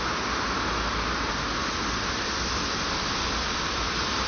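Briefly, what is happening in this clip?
Electric multiple-unit passenger trains running past close by, with a steady rumble of wheels on rail.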